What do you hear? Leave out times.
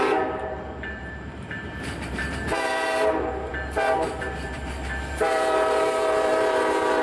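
Union Pacific SD70ACe diesel locomotive's air horn sounding a series of blasts.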